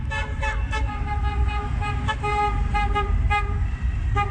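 Car horns tooting from vintage cars pulling away in a parade: a rapid string of short beeps, with a few longer ones near the end, over the low rumble of engines.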